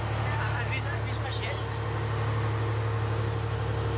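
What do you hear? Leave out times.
Tour boat's engine running with a steady low drone, with passengers' voices chatting over it.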